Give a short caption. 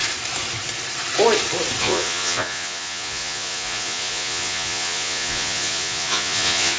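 Beef cubes sizzling in hot sunflower oil in a stainless steel pan, being seared to seal the meat. A wooden spatula scrapes and knocks against the pan in short strokes at several points as the meat is stirred.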